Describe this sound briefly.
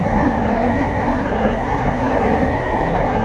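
The running sound of a Tokyo Waterfront Area Rapid Transit 70-000 series electric train car still fitted with its original, unrenewed inverter equipment, heard from inside the car. The train runs at steady speed, giving a continuous loud rolling noise with several steady hums underneath.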